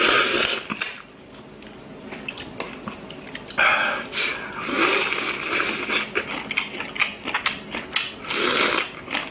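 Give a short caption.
Close-miked chewing and biting as a man eats seafood kimchi kalguksu, biting into shrimp and working noodles, with wet mouth clicks throughout and a few louder, noisier bursts scattered through.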